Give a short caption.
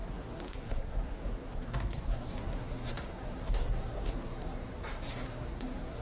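Baseball trading cards handled and flicked through by hand: scattered light clicks and snaps of card stock at an irregular pace.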